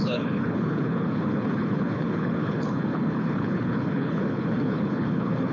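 Steady rushing water noise from the soundtrack of a video of an amphibious quadruped robot paddling through a pool, heard through a screen share.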